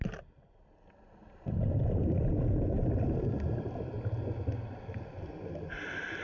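A scuba diver's regulator heard underwater: a rush of exhaled bubbles lasting about four seconds, then the hiss of an inhaled breath near the end.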